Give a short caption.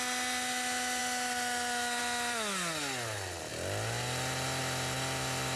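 Petrol chainsaw cutting wood.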